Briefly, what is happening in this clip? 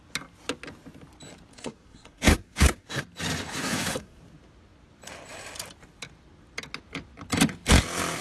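Hand tools working on the soft-top frame's 10 mm mounting bolts. Scattered metal clicks.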